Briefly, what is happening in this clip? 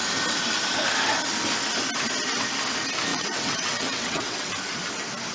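Märklin HO model train running on metal track: a steady rattling hiss that swells as it passes close.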